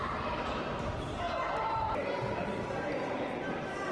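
Futsal ball thudding on a hard indoor court, in a large echoing sports hall with voices calling out; the loudest is a shout about halfway through.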